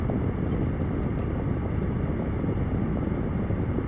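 Steady low rumble of a car heard inside the cabin, with a couple of faint clicks about a second in.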